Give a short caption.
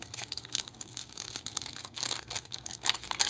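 Wrapper of a Topps Finest trading-card pack being torn open and crinkled by hand.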